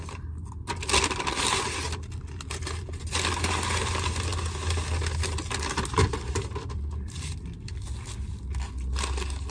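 Brown paper bag rustling and crinkling close to the microphone as it is opened and a paper-wrapped food item is taken out, with irregular pauses, over a steady low hum.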